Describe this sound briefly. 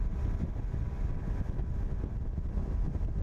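Fishing boat underway across open water: its outboard motor runs steadily under way, mixed with wind buffeting the microphone.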